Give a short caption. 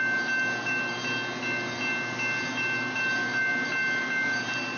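Metra bilevel commuter train coming in along the platform.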